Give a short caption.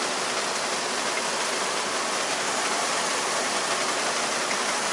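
Rice combine harvester running steadily as it cuts and threshes rice: an even, dense mechanical noise of engine and threshing gear, with a faint steady hum under it.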